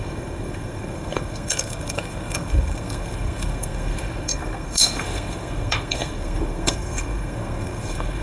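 Great Pyrenees licking and chewing food from a person's hand, with faint scattered clicks and one sharp click about halfway through.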